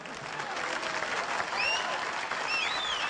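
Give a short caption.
Studio audience applauding after a punchline.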